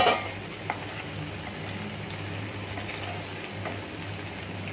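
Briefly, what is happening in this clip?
Marinated chicken pieces sizzling steadily in hot oil in a nonstick frying pan.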